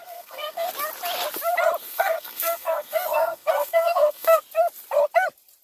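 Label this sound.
dog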